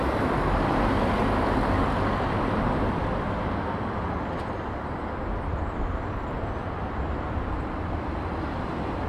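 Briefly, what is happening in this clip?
City street traffic: a steady wash of cars passing, swelling and fading as vehicles go by.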